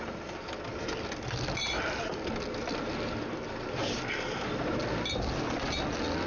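Off-road four-wheel-drive vehicle's engine running under load as it moves off over rough dirt, heard from inside the cab and getting louder from about four and a half seconds in, with scattered clinks and knocks from the body.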